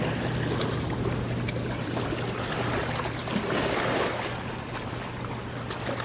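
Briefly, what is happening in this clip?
Turbulent tailwater below a dam rushing and lapping over shoreline rocks, with wind on the microphone and a steady low hum underneath.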